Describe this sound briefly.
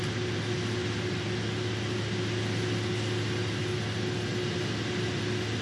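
Steady drone inside the cabin of a Boeing 767-300ER standing on the taxiway with its engines idling, made up of a strong low hum and a steady higher tone over an even rush of noise.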